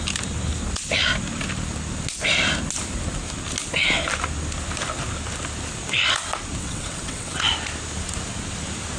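Small wood campfire being kindled: several sharp snaps and cracks of twigs, with about five short breathy puffs a second or two apart.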